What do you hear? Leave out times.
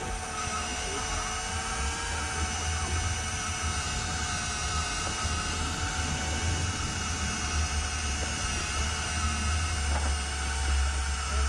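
Electric fishing reel's motor winding in line with a steady, high whine.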